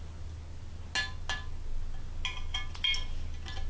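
About seven light metallic clinks, some in quick pairs, each ringing briefly: a small hex (Allen) wrench knocking against the cast-iron lathe headstock as the bottom oil-drain set screw is backed out.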